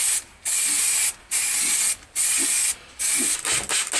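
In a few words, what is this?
spray paint can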